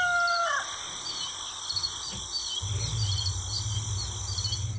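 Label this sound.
rooster, engine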